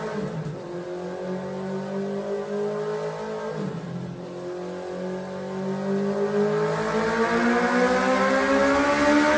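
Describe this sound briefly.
Honda CB650R inline-four engine revving through a Mivv GP Pro aftermarket slip-on silencer. The revs rise and fall several times.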